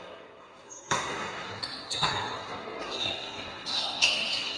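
Men's volleyball rally: the ball is struck sharply about a second in and again about a second later, with more hits near the end, each echoing in the sports hall. From about three seconds in, sneakers squeak on the hardwood court as players move.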